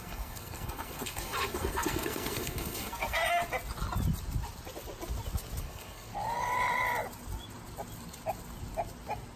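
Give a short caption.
A flock of chickens, hens and a rooster, calling with a string of short clucks and squawks.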